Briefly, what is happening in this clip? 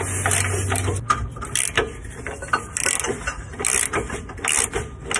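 Socket ratchet clicking in short bursts on each back-swing as a lower control arm bolt that has just broken loose is run out.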